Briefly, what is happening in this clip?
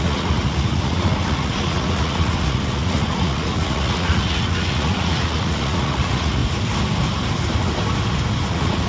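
Class 66 diesel-electric freight locomotive.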